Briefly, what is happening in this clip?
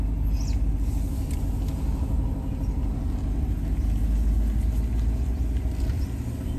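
Motor vehicle engine running steadily under way, with a low rumble, heard from on board the vehicle.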